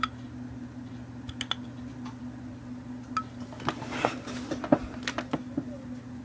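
Scattered light clicks and taps, some singly and some in quick clusters, from a Kershaw Shuffle folding knife being handled at the metal crown cap of a glass beer bottle; the sharpest tap comes a little past the middle and another near the end. A steady low hum runs underneath.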